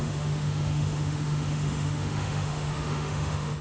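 Steady low machine hum of coin-operated laundromat washers running. It cuts out for an instant near the end and comes back at a slightly different pitch.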